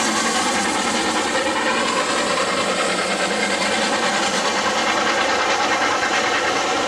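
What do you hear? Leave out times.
Steam train hauled by an LMS Black Five 4-6-0 locomotive running past over a stone viaduct, its coaches making a steady, unbroken running noise.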